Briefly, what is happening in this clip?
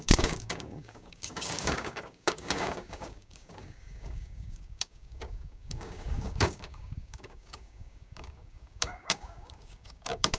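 Plastic and metal parts of an LCD monitor's panel assembly being handled and pulled apart: irregular knocks, clicks and scraping.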